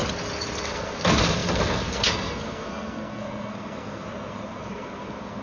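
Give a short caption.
Mack LEU front-loader garbage truck with a grabber-equipped carry can.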